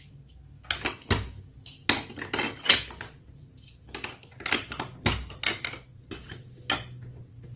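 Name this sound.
toy bricks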